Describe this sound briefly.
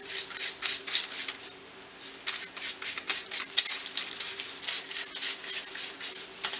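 Silicone pastry brush swept rapidly back and forth, spreading vegetable oil over a silicone baking mat and baking paper: quick scratchy rubbing strokes in four spells with brief pauses between them.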